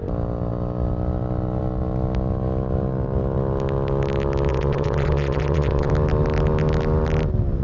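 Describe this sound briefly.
Single-cylinder four-stroke engine of a Yamaha R125 with a Malossi 180 cc kit, ridden under load: its pitch climbs slowly as it pulls through each gear.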